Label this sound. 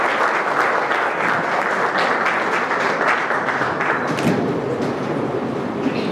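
applause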